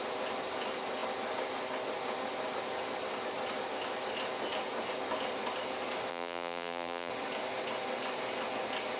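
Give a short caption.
Glassworking lathe running steadily at sealing speed, with a constant hum, under the steady hiss of gas torch flames heating a glass tube's stem up to sealing temperature.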